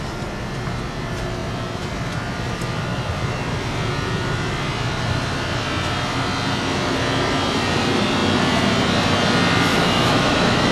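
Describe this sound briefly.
Steady hum and rushing of a passenger sleeping car's ventilation and machinery, growing louder as the car's end is neared.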